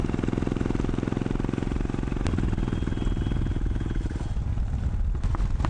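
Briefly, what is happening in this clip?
Motorcycle engine running steadily under way, loud.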